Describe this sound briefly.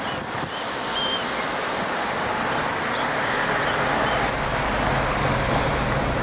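City street traffic: a steady hiss of passing cars.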